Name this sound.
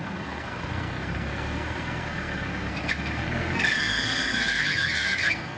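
4x4 engine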